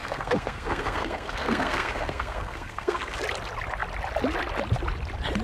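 Water splashing and sloshing around a small boat as a hooked fish is played and landed, with irregular knocks and handling noise.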